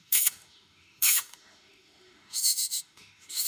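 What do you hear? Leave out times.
A dog at close range.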